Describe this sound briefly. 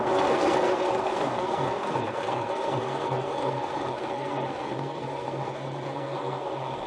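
Blendtec blender running its preset juice cycle, blending soaked cashews and water into cashew cream.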